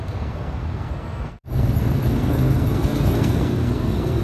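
Road traffic: a steady hum of car and van engines and tyre noise. The sound drops out for an instant about one and a half seconds in and comes back louder.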